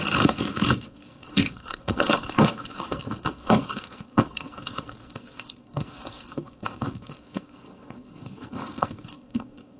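A utility knife slicing the tape on a cardboard shipping case, then the cardboard flaps being pulled open and the case handled. Two sharp knocks, about two and a half and three and a half seconds in, are the loudest sounds, with softer cardboard rustling after.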